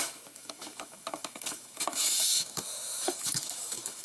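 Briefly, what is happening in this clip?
Scattered small taps and clicks with a brief crinkle, from a clear plastic raspberry container and the berries in it being handled.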